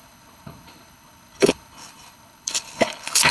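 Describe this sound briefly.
Utility knife blade drawn through styrene foam board along a ruler, a dry rasping scrape in several strokes, with sharp knocks and clatter as the board and cut pieces are handled on the cutting mat.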